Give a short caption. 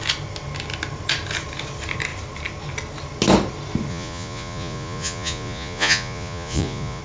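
Small screws being turned with a screwdriver in the side of a metal laptop hard-drive caddy while an SSD is fitted into it: scattered light metal clicks and scrapes.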